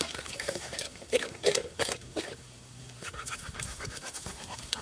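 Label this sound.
dog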